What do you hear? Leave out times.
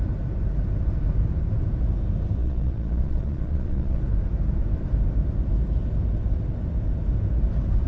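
Steady low rumble inside the cabin of a Boeing 737-700 taxiing on the ground: its CFM56-7B engines at taxi power and the wheels rolling over the taxiway.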